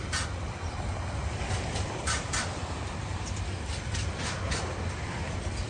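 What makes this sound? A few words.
freight train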